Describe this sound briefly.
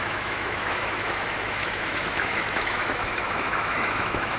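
Fast-flowing flash floodwater rushing steadily through a flooded street, an even churning wash of water.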